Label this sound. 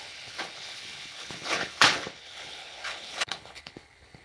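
paper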